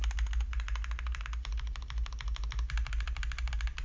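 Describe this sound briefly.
Fast continuous typing on a QK60 mechanical keyboard with stock Emogogo Hybrid Black switches on an FR4 plate with plate foam, TX stabilizers and DMK keycaps.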